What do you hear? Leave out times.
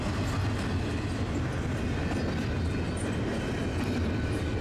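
Double-stack intermodal freight train rolling past, a steady loud rumble and clatter of its well cars' steel wheels on the rails.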